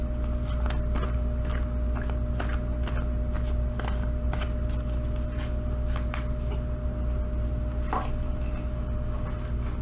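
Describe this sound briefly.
A deck of tarot cards being shuffled by hand: many quick, light card clicks and slaps, with a few sharper ones.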